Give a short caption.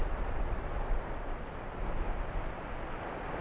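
Basaltic lava fountain erupting from a spatter cone.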